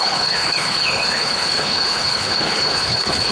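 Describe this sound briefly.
Field insects, crickets or bush-crickets, singing a steady, fast-pulsed, high-pitched trill without a break.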